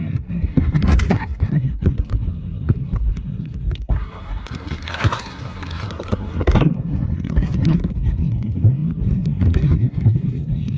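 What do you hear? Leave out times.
Boat ride.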